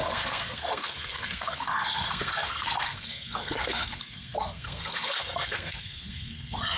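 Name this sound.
water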